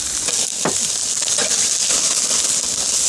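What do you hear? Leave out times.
Meat sizzling on a wire grill over wood-fire embers: a steady hiss with a few sharp clicks and pops scattered through it.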